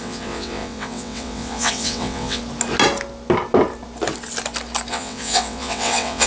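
Wire whisk beating a flour-and-egg batter in a glass mixing bowl, a fast run of clicks and taps of metal on glass. A few louder knocks come about two and a half seconds in.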